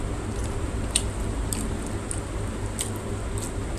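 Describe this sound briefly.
Close-up eating sounds: fingers squishing and kneading rice mixed with tilapia fish curry, and chewing, with scattered short wet clicks and smacks.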